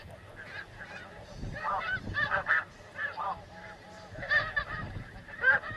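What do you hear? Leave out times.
A flock of snow geese calling, with many short, high yelps overlapping continuously. Gusty wind rumbles on the microphone underneath.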